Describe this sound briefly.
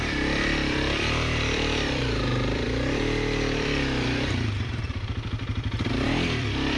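Single-cylinder trail motorcycle engine pulling at low revs in low gear. Its slow firing pulses are plainly heard, and the throttle is blipped so the revs rise and fall several times as it works up a steep rocky climb.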